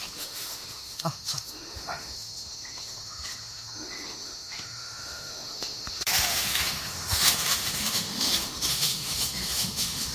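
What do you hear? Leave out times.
A faint, steady, high-pitched insect chorus, with a few soft rustles and clicks of handling.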